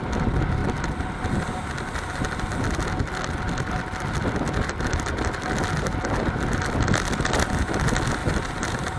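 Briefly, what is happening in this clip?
Road bicycle riding fast, around 43 km/h.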